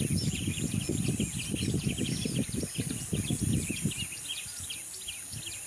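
Wind buffeting the microphone in gusts that die down about two-thirds of the way through, over a steady chorus of many small birds chirping.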